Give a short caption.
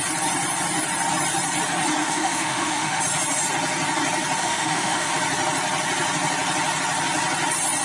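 Sawmill band saw running steadily while it cuts a log of bengkirai, a very hard tropical hardwood, on a rail carriage.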